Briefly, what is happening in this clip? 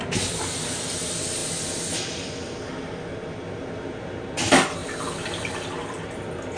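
Stainless-steel vacuum toilet on an M7 commuter railcar flushing.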